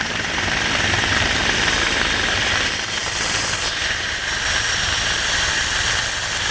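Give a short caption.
Helicopter running steadily, a dense continuous noise with a constant high whine.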